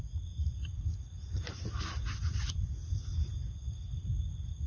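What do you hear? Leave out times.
Forest insects buzzing steadily at several constant high pitches over a low rumble.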